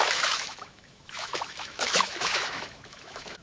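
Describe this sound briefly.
A hooked channel catfish thrashing at the surface beside a kayak, splashing water in three bursts.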